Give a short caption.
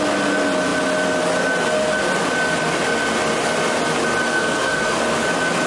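Steady industrial noise of hydraulic forging machinery, the press and manipulator running as a red-hot steel ring is pressed, with a few steady whining tones that come and go. There are no hammer blows.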